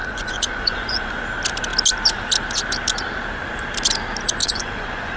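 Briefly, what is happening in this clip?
Mice feeding on peanut butter on a hard plastic bowl: faint clusters of quick sharp clicks and ticks from their teeth and claws on the plastic, in two spells separated by a lull. A steady faint high hum lasts throughout.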